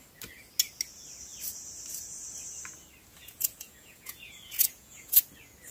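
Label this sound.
knife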